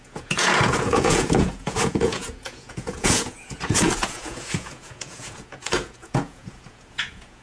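Hands handling a cardboard box: a run of knocks, taps and scraping rustles as the lid and items on it are moved. The sounds are busiest at first, then thin to scattered single knocks.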